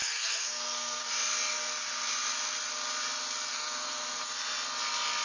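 Belt grinder running with a steel knife blank held against the belt: a steady hiss over a low hum.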